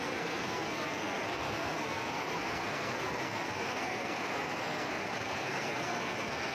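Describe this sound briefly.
A fast, muddy river rushing through rapids.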